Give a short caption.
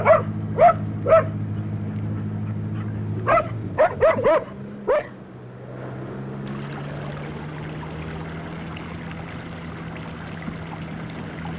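A dog barking in several quick runs of short barks over the steady low hum of a vehicle engine.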